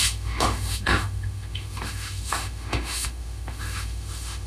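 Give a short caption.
Hands applying aftershave splash after a shave: a few soft taps.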